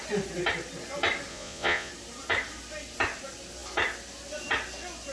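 A knife cutting down onto a cutting board in slow, even strokes: about eight sharp knocks, roughly one every two-thirds of a second.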